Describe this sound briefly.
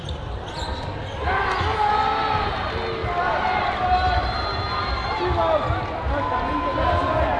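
Indoor cloth-dodgeball play: players shouting calls to one another over the repeated thuds of cloth dodgeballs hitting the wooden court and the players.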